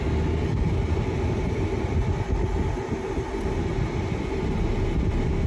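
Steady cabin noise inside a BMW SUV: a low, uneven rumble with a constant hiss, from the vehicle idling or creeping forward in a queue.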